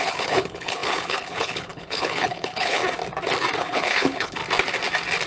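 Inflated 260 latex modelling balloons rubbing together in the hands as they are twisted and locked into a pinch twist: a continuous rubbing with many small clicks.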